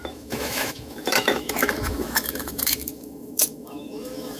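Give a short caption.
Several sharp clicks and knocks of things being handled close to the microphone.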